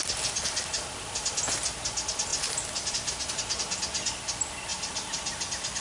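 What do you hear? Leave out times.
A small wren scolding.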